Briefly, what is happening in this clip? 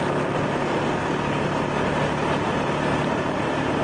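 Steady engine hum and road noise of the vehicle carrying the camera, travelling at an even speed.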